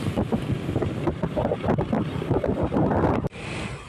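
Heavy, gusty wind buffeting the microphone while riding along a road, with a vehicle's rumble beneath. It cuts off suddenly about three and a half seconds in, leaving a much quieter background.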